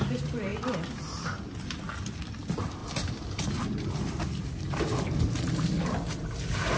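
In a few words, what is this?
wheelbarrow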